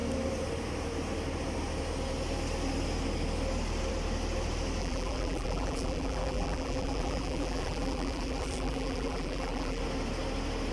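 Airport shuttle bus idling at the stop: a steady low engine hum with a faint steady tone above it.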